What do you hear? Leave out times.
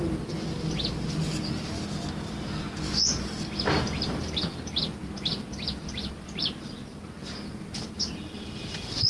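Small birds chirping: many short, high chirps at irregular intervals.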